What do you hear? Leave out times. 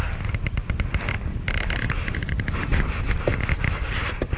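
Baitcasting fishing reel being cranked while jigging: a run of fast clicks and crackle over a steady low rumble.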